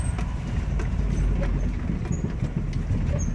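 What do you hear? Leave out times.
Jeep Wrangler driving along a bumpy dirt track: a steady low rumble of engine and road noise, with scattered knocks and rattles.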